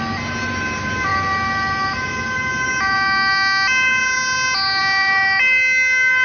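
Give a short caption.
Ambulance two-tone siren alternating steadily between a high and a low note, over road traffic noise.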